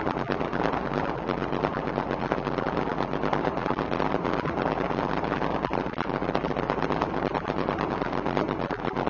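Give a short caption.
Shelby Cobra V8 engine running steadily at low speed near idle.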